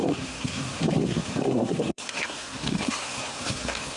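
Rustling and handling noise from a handheld camera, in uneven bursts. It breaks off in a sudden dropout about two seconds in, then goes on as scattered light clicks and knocks.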